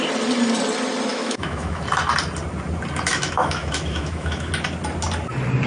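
Scattered light clicks and taps of hands handling orange slices and glassware, with one sharper click a little past halfway.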